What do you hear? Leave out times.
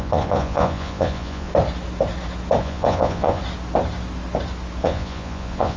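Dry-erase marker tapping and stroking on a whiteboard while a line of symbols is written.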